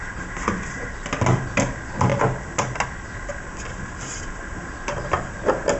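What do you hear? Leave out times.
Irregular wooden clicks and knocks as the plywood panels of a wooden gear-mechanism box are slid and fitted into place by hand.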